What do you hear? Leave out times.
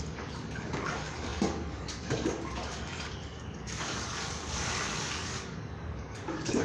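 Water splashing and sloshing in a plastic bucket as a paper conch shell is dipped and handled.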